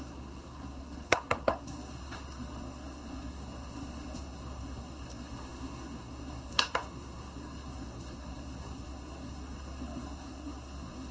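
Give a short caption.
A steady low mechanical hum, with a few short clicks.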